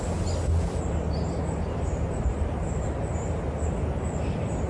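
Garden ambience: a steady low rumble with faint, high chirps repeating every fraction of a second, and a single soft thump less than a second in.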